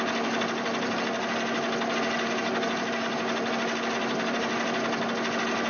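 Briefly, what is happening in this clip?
Milling machine running steadily, its spinning cutter face-milling the port flanges of a cast-iron exhaust manifold flat; an even machine hum with a constant low tone that holds without change.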